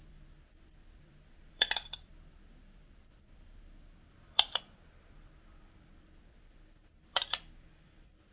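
Metal spoon clinking against a ceramic soup bowl as it is moved through the ash, a few sharp clinks spaced two to three seconds apart, some in quick pairs.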